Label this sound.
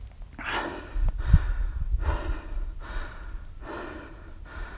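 human breathing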